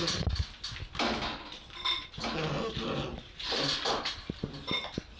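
Seven-week-old bull terrier puppies play-fighting: repeated scuffling bursts with a couple of short high squeals, a thump about half a second in, and a few quick knocks of paws and bodies on the floor near the end.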